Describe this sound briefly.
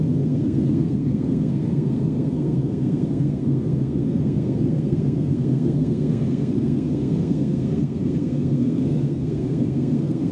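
Steady low rumble of an airliner's jet engines and rushing air, heard inside the passenger cabin.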